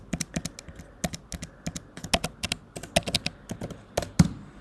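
Typing on a computer keyboard: a run of irregular, quick keystrokes, with one louder key strike about four seconds in.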